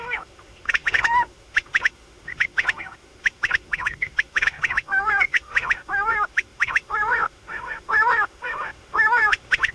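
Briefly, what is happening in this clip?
Recorded quail calls used as a hunting lure: short, sharp calls repeated rapidly over and over.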